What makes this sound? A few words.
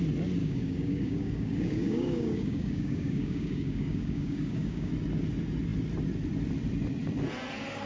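motorcycle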